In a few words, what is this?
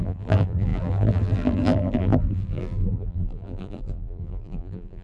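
boat deck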